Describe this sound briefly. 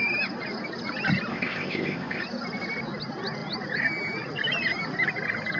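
Mixed flock of shorebirds calling.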